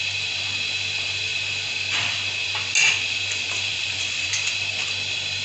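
Steady low background hum with one sharp clink a little past the middle, and a softer knock shortly before it.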